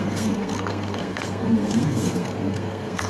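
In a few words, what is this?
room noise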